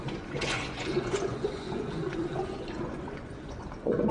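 Water splashing and trickling into a stainless-steel kitchen sink as it runs out of a pierced, tape-covered container. A louder pitched sound comes in near the end.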